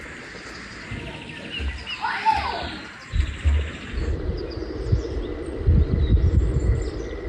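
Rural outdoor ambience with a single bird call about two seconds in, then a low rumble with a few dull thumps in the second half.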